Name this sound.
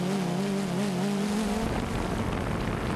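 drone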